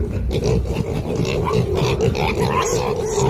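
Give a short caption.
A group of one-month-old piglets grunting continuously together, with many short clicks and knocks mixed in.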